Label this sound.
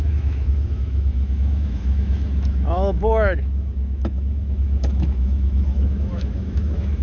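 boat engine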